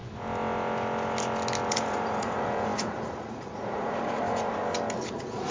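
Kitchen knife peeling the fibrous stem of a small purple artichoke: scattered sharp clicks and snaps of the blade cutting through the stem, over a steady background hum.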